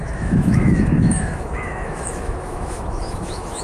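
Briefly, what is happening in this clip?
Small birds chirping throughout.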